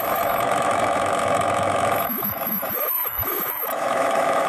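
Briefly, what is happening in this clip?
Metal lathe running with a steady whine of several tones while a lathe tool on a hand-swung ball-turning attachment cuts a metal blank into a sphere, with uneven cutting noise over the whine. This is the finishing pass on a blank that was roughed out beforehand.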